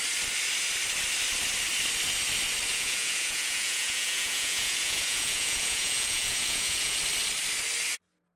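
Angle grinder grinding steel clamped in a bench vise: a loud, steady hiss with a faint high whine, cutting off abruptly about seven and a half seconds in.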